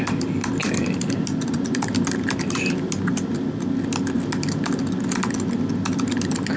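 Typing on a computer keyboard: irregular key clicks, several a second, over a steady low hum.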